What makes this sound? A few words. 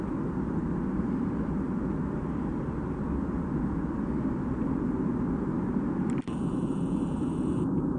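rumble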